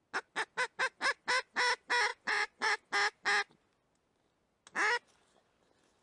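Mallard hen duck call blown by a hunter to lure drakes: a loud run of about a dozen quacks that slow down and lengthen as they go, then one more quack about a second later.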